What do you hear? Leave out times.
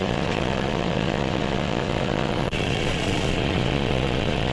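Commercial cotton candy machine running: its half-horsepower electric motor spins the heated spinner head at speed with a steady hum made of several tones.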